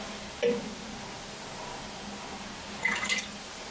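Excess hydrochloric acid being drawn off from a graduated cylinder with a plastic pipette: a short squish about half a second in and a couple of small drips near the end.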